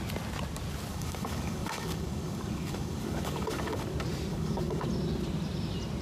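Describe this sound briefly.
Steady low outdoor rumble with a few short, sharp clicks.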